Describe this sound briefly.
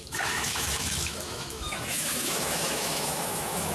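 Water running from a newly installed shower valve, pouring out of a bathtub spout and spraying from a showerhead.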